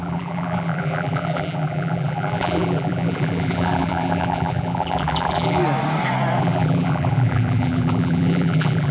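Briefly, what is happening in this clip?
Rally car engine revving hard through its gears, the pitch climbing and dropping again and again as it drives a twisty stage.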